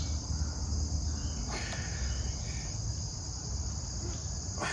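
Steady high-pitched chorus of crickets and other insects over a low outdoor rumble, with two faint knocks, one about two seconds in and one near the end.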